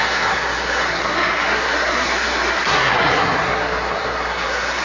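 Ice hockey game on a rink: a steady wash of rink noise, broken about three seconds in by one sharp, echoing bang from the play on the ice.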